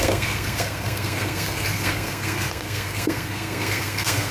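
A spatula working wet rice-flour and coconut-milk batter in a wok, over a steady low hum. A few light clicks come near the start, the loudest short knock about three seconds in, and one more click near the end.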